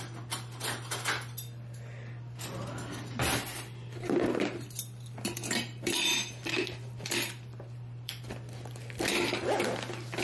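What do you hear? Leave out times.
Kitchen packing noises: containers and cutlery clinking and knocking as they are handled and put into a fabric lunch bag, a string of separate taps and clatters over a steady low hum.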